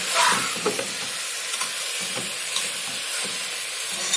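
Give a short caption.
Chicken pieces sizzling as they fry in ginger-garlic paste in an aluminium pressure cooker. A ladle stirs them, scraping and knocking against the pot at irregular intervals.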